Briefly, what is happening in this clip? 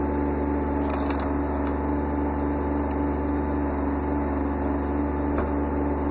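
Kubota B7100 sub-compact tractor's three-cylinder diesel engine running at a steady speed while its B670 backhoe arm crushes a pile of brush. Branches crack and snap now and then.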